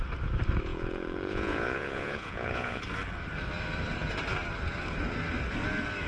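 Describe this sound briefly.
Yamaha YZ250 single-cylinder two-stroke motocross engine, heard from on the bike, revving up and down again and again as the throttle opens and closes through the ride.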